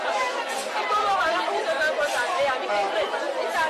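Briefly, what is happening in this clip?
People talking continuously, several voices overlapping in chatter.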